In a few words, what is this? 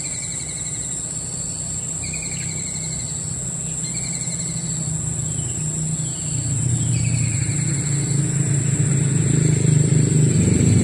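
insects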